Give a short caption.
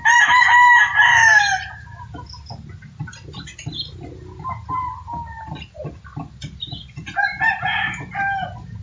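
A rooster crowing.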